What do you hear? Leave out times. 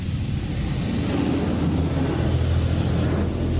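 Touchless automatic car wash heard from inside the car: a steady low machinery hum, with high-pressure water spray sweeping over the car in repeated surges.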